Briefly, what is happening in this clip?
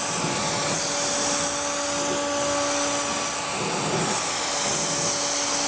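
Gravity-feed automotive spray gun hissing as it sprays clear coat, the hiss swelling and fading with each sweeping pass over the panel.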